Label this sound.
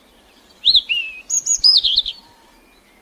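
songbird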